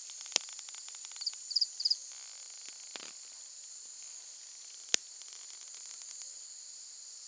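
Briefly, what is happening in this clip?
High, steady insect chorus.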